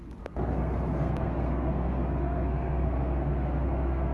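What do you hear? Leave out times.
Steady drone of engine and airflow noise inside an airliner cabin in flight, with a heavy low rumble.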